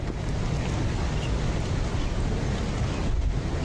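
Wind buffeting the microphone: a steady rushing noise, with a few sharp crackles at the start.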